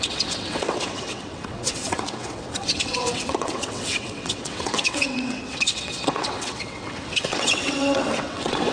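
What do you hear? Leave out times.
Tennis rally on a hard court.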